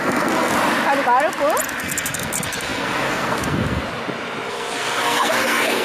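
Cars passing on the road close by: tyre and engine noise swells and fades, and a second vehicle approaches near the end.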